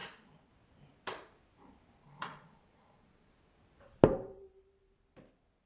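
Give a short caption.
A bottle being knocked or hit.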